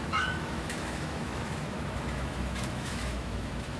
Avenue de Lyon, Toulouse, France - Teso Destroy
destruction of building, construction site, engine, destruction device, road traffic
captation : zoom h4n